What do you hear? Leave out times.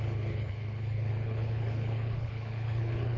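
Kawasaki Versys 650's parallel-twin engine running as the motorcycle is ridden along.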